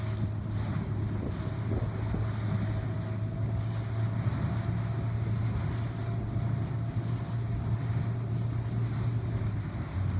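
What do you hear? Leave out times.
Wind buffeting the microphone and water rushing past a boat under way, over the steady hum of a motor.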